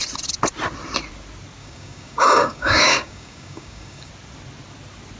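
Hands rubbing together with a dry rasp for about half a second, a couple of small clicks, then two short, loud breaths in quick succession a little over two seconds in.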